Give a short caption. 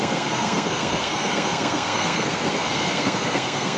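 Diesel-hauled express passenger train running through the station at speed.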